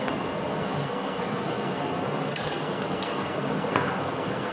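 A metal spoon and fork clink and scrape against a ceramic plate a few times, then the plate is set down on the table with a ringing clink about four seconds in. A steady background noise runs under it all.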